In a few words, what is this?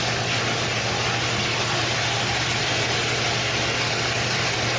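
machine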